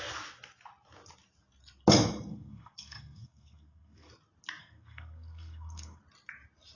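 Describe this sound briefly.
Plates, steel spoons and banana-leaf parcels handled on a table.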